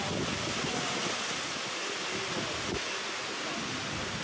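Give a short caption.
Heavy rain pouring down, a steady loud hiss.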